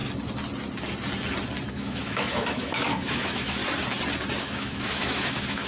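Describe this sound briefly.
Clear plastic wrapping being cut and pulled off a handbag, crinkling and rustling, with a few sharper crackles.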